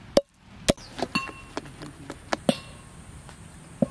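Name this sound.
knife chopping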